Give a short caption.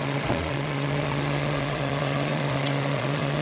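A steady mechanical hum with a few sharp metal clicks and taps from hand tools and transmission parts.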